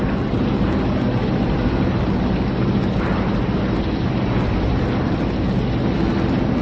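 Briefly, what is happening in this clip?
Industrial machinery running steadily: a dense, even noise with a low hum.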